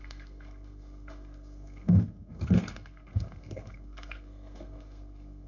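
A plastic water bottle with a straw lid handled close to the microphone: two loud thumps about half a second apart a little over one and a half seconds in, then a few softer knocks, over a faint steady hum.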